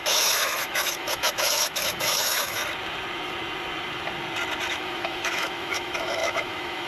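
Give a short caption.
Wood lathe spinning a purpleheart pen blank while a hand-held turning tool cuts it, played back sped up. The tool's scraping hiss comes in passes over the lathe's steady hum.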